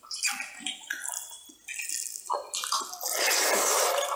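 Close-up wet eating sounds of smoked pork ribs being eaten by hand: soft chewing, squelching and lip smacks, then a louder noisy stretch of about a second starting a little past three seconds in.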